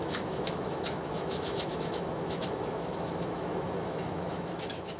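Hands rubbing and scraping at an ATV's wire terminals, with scattered light clicks and ticks, over a steady low hum.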